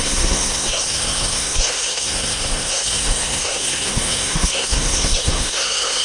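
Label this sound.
angle grinder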